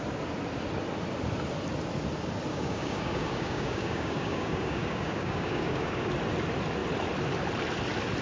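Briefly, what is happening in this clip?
Sea waves breaking just offshore and foamy surf washing up over a sandy beach, a steady rushing wash.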